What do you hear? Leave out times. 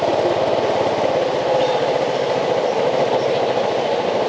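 Steady low mechanical hum of street background noise, with a fine fast pulsing in the low end and no distinct events.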